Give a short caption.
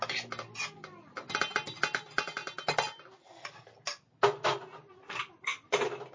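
A metal serving spoon scraping and clinking against the inside of metal cooking pots as cooked rice is scooped out of a pressure cooker into a large aluminium pot. The clatter comes in bursts.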